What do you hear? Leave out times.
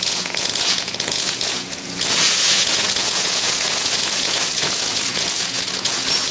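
Chained consumer fireworks going off: dense crackling and hissing from spark fountains.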